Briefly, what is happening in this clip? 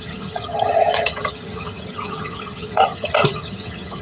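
Sparse, faint eating sounds while drinking ramen broth from a bowl.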